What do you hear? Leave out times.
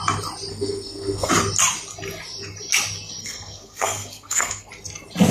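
Close-up eating sounds of a person chewing fried chicken eaten by hand: wet chewing, lip smacks and sharp little clicks.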